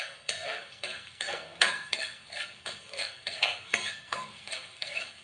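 A metal ladle stirring sliced onions in a frying pan, knocking and scraping against the pan about three times a second, some strokes leaving a brief metallic ring.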